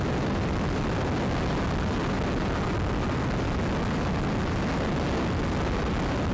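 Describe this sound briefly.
Yamaha MT-09 motorcycle riding at speed: heavy wind noise on the bike-mounted microphone, loud and steady, with the inline-three engine's note faint beneath it.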